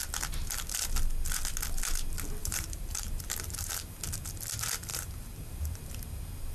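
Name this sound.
puzzle cube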